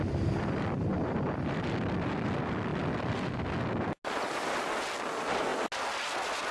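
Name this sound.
wind, bus horn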